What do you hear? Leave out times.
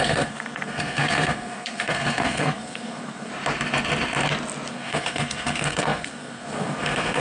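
Kitchen knife chopping and scraping strawberry chocolate into small pieces on a cutting board.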